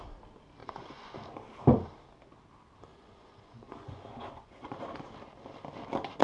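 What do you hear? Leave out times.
Cardboard box being unpacked by hand: rustling and scraping of cardboard and paper packing, with scattered sharp knocks and clicks as the plastic strapping is cut away.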